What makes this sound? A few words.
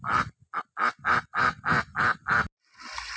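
duck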